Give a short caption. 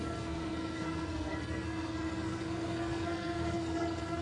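IMT 533 tractor running steadily under load, driving a Panex AGM flail mulcher that is cutting grass. A constant whine at one pitch, with overtones, sits over the engine's rumble.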